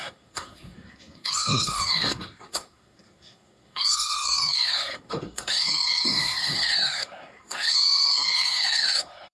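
Very young kitten mewing, a string of long high-pitched meows that each rise and fall in pitch, four full cries after the end of another one.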